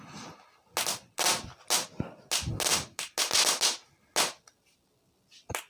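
Rooster-shaped novelty firework (petasan ayam) spitting sparks and firing a quick series of about ten sharp cracks over some three seconds, then one last crack near the end.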